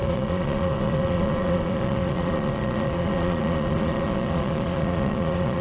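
Light sport aircraft's piston engine and propeller droning steadily in cruise, heard from inside the cockpit.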